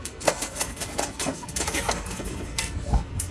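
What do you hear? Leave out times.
English bulldog lapping and biting at water spurting from a step-on paw-pedal dog fountain: irregular wet slurps, splashes and clicks with a few low thumps.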